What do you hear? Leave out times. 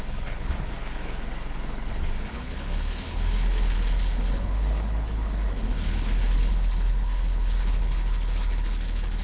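MAZ 206 city bus heard from inside the passenger cabin, its engine and drivetrain running as it drives.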